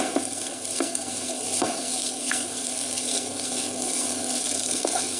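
Fried rice sizzling in a nonstick frying pan as a wooden spatula stirs and turns it, with a few sharp taps of the spatula against the pan over a steady low hum.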